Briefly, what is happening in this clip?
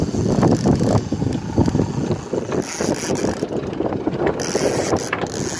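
Conventional fishing reel being cranked steadily, its gears making a fast rough whir, as a hooked fish is reeled up to the boat.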